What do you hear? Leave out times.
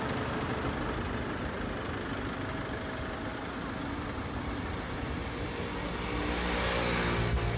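Street traffic: a motor vehicle's engine runs steadily under the whole stretch.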